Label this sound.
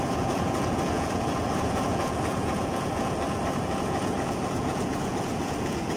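printing machine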